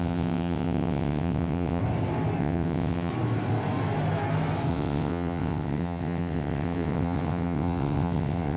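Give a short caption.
A pack of dirt-track race cars' V8 engines running hard around the oval, a loud, steady din that swells a little as cars pass close by.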